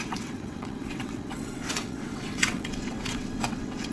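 Oil crackling and spitting in scattered irregular ticks on a preheating electric griddle, over a steady low hum.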